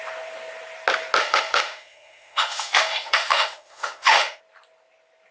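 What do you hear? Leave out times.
Fingernails tapping on a cardboard blind box: three quick taps.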